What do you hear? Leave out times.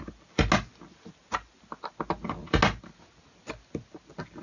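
Hand piercing tool of a We R Memory Keepers Sew Ribbon kit punched through cardstock along its guide ruler on a table.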